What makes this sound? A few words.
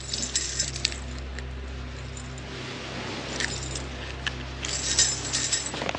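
metal gear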